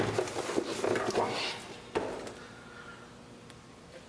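Cardboard box and packing rustling and scraping as an air compressor is lifted out by hand, then a single sharp knock a little after two seconds in, with quieter handling after it.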